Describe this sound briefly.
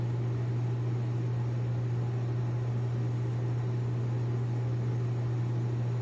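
Steady low electrical hum with an even hiss over it, unchanging throughout, from a running household appliance.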